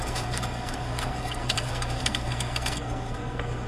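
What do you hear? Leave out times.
Steady low hum of a running ice machine, with scattered clicks and knocks of plastic parts being fitted back into it by hand.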